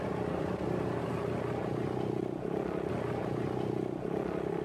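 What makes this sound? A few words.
motorcycle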